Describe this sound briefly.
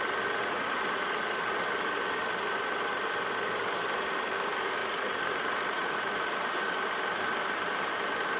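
Film projector running: a steady mechanical whirr and hiss under one constant high whine.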